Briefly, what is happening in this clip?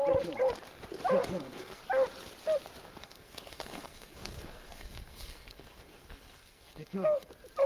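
Beagle baying in two spells of short, bending cries.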